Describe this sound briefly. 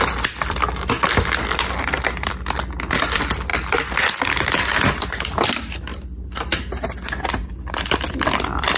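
Plastic packaging crinkling and rustling in irregular handfuls as a clear plastic bag and a clear plastic clamshell tray are pulled out of a cardboard box and unwrapped, with a couple of short pauses.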